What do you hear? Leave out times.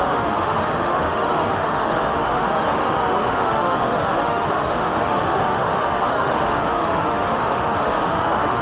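Steady rush of airflow over a keychain camera mounted on the wing of an Easy Glider Pro RC glider in flight, a constant even hiss with no distinct motor tone.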